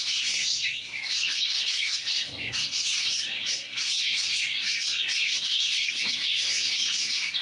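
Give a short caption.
A flock of young budgerigars chirping all together, a dense, unbroken chatter of many overlapping high chirps.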